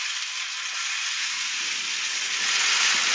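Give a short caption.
Wood pellets pouring from a plastic bucket into a pellet smoker's metal hopper, a steady rushing clatter.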